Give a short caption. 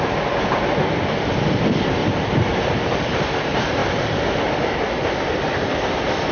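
Loaded freight train of grain hopper wagons rolling steadily across a concrete viaduct, the wheels making a continuous clickety-clack over the rail joints.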